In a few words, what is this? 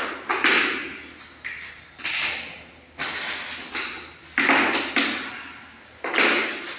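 floor tiles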